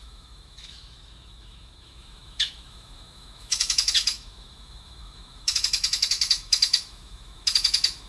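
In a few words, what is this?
bird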